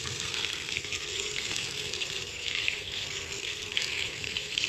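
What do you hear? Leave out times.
Steady hiss of running water at a swimming pool, with a faint low hum underneath.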